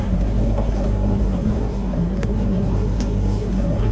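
A fishing boat's engine running with a steady low drone, with a few brief clicks over it.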